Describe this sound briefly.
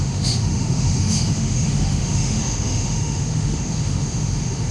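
Car running at low speed, heard from inside the cabin.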